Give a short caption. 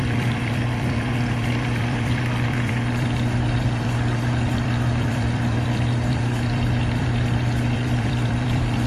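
Reef aquarium's pumps running: a steady low hum over an even hiss.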